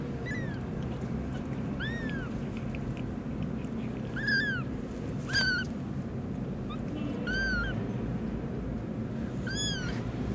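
Newborn kittens mewing: about eight short, high-pitched cries, each rising and falling, spread evenly, the loudest about four and a half to five and a half seconds in. A steady low hum runs underneath.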